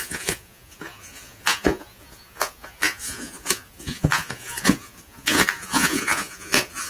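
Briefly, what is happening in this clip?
Small scissors snipping repeatedly at cardstock and double-sided tape, many short sharp snips, with paper rustling and crinkling in between.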